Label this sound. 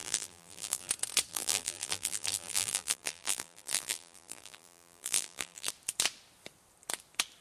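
crackling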